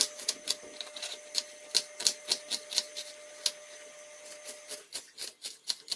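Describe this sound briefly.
Paring knife chopping an onion on a plastic cutting board: quick runs of sharp taps as the blade strikes the board.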